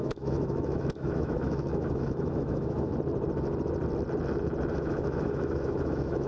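Helicopter running steadily in flight, a continuous rotor and engine drone with a few very brief dips in level.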